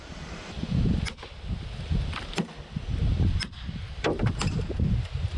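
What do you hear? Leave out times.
An ESEE Junglas large chopping knife hacking into a weathered fallen tree trunk.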